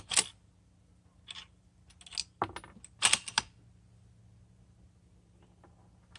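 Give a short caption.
Bolt of a Savage bolt-action rifle in .243 Win being worked after a shot: a quick run of metallic clicks and clacks as the bolt is lifted, drawn back to eject the fired case and pushed forward to chamber the next round.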